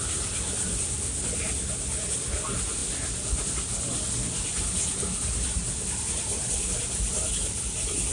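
Steam train rolling along the track, heard from an open passenger car: a steady low rumble with a constant high hiss over it.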